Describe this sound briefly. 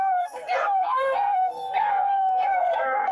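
Several bluetick beagle cross puppies howling together, their long, wavering cries overlapping without a break.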